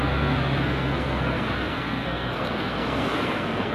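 Street traffic: a passing vehicle's engine hum fading away over the first two seconds, over a steady wash of city street noise.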